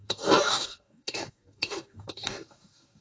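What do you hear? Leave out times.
Flat metal spatula scraping and knocking against a metal kadai as it stirs chopped tomatoes into frying curry masala, in irregular strokes with short pauses between them.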